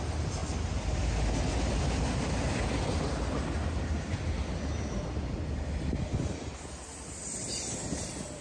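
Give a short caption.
Freight train of autorack cars rolling past close by: a steady rumble of steel wheels on rail with clickety-clack over the joints.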